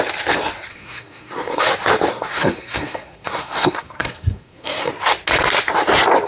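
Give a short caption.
Daphne's Diary magazine pages being turned by hand: an irregular series of paper swishes and crinkles as sheets are lifted and flipped over.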